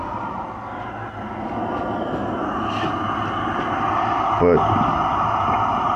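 Small canister-top camp-stove burner on a propane cylinder running with a steady, even hiss, its flame heating an engine cylinder to free a stuck piston. The hiss swells in about one and a half seconds in and then holds level.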